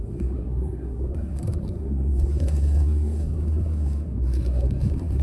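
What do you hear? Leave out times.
A car driving, heard from inside the cabin.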